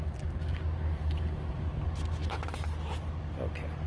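Chevrolet Silverado pickup's engine idling with a steady low rumble, the engine running smoothly without odd noises. About two and a half seconds in, a short run of crunching clicks from footsteps on gravel.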